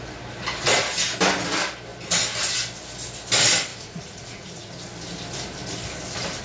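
Cutlery and dishes clattering: a few sharp clinks and knocks between about a half and three and a half seconds in, over a steady low hum.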